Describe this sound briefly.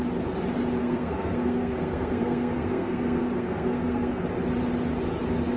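Spray booth ventilation fans running steadily.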